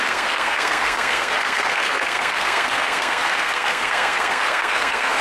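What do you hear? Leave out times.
Audience applauding steadily and strongly, a dense sustained clapping that holds at an even level throughout.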